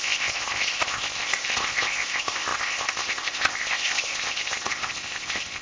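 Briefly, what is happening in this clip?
Sliced onions frying in hot oil in an aluminium pot.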